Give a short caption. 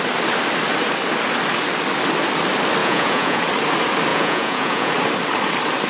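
Heavy rain pouring onto a flooded street: a loud, steady hiss of downpour with no break.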